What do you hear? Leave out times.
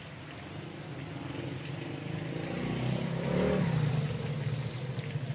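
A motor vehicle driving past on the wet street.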